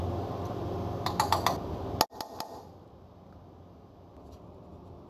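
A quick run of light metallic clicks and taps as metal brake parts are handled by hand at a truck-trailer axle's brake spider, one sharper click standing out. A steady shop hum underneath falls away abruptly just after two seconds in.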